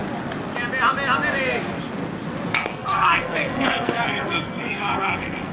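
Distant voices of players and spectators shouting and calling out across an outdoor softball field, over a steady background noise, with one sharp crack about two and a half seconds in.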